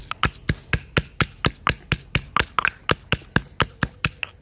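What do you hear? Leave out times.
Stone pestle pounding garlic, green peppercorns and fresh turmeric in a stone mortar.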